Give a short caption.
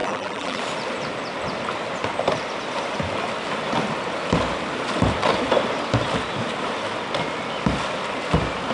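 River water rushing steadily over shallow, stony rapids, with a few brief thumps now and then.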